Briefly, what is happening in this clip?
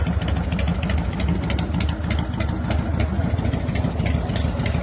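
Harley-Davidson Evolution V-twin on a custom Softail chopper idling steadily through fishtail exhaust pipes, with a quick, even beat of firing pulses.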